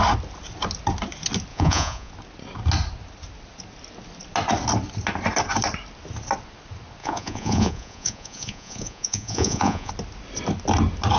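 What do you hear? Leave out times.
Irregular plastic clicks and rustling as a wiring connector and its loose wires are handled and pushed onto a car power-window motor.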